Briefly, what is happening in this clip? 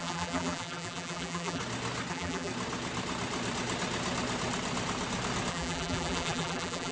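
Brastemp BWP11 top-loading washing machine in its spin cycle: the motor and spinning basket make a steady whirring hum.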